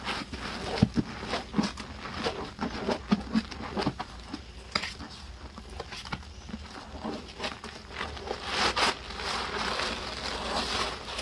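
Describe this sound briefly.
Rubber-gloved hands squeezing and kneading a sponge in thick, foamy Comet cleanser paste: wet squelching and fizzing foam, broken by many small sharp pops and crackles.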